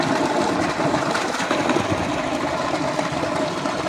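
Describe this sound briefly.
Pumped water gushing out of a pipe into a concrete cattle trough, splashing steadily onto the water surface as the trough fills.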